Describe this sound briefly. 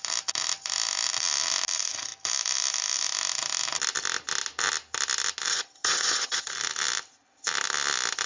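MIG welder tack-welding a shortened steering column in place.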